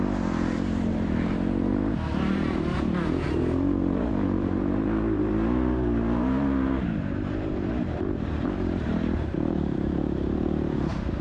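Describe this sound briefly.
Dirt bike engine revving up and down continuously while the bike is ridden hard over rough ground, with rattling from the bike.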